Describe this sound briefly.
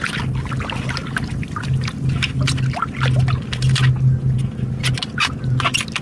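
Styrofoam float block squeaking and crackling as it is worked by hand. Scattered sharp clicks come first.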